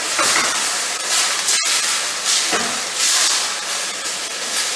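Minced meat and vegetables sizzling in a sauté pan on a gas hob as they are stirred, with tomato paste just added for a ragù: a steady hiss that swells briefly a few times.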